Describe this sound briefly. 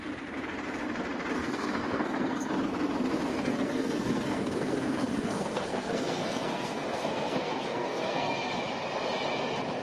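Steam-hauled train passing close by, rolling along the rails.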